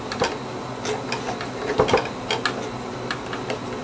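Light, irregular clicks and taps as fingers work a small rubber drive belt onto the plastic pulleys and gears of a GAF Super 8 movie projector's mechanism.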